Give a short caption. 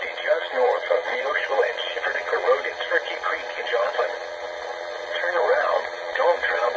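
A NOAA Weather Radio broadcast voice reads a National Weather Service flood warning, listing flooded low-water crossings, through a Midland weather alert radio's small speaker.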